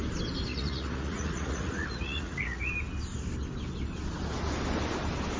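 Steady rushing background ambience, strongest at the low end, with a few short high chirps about halfway through.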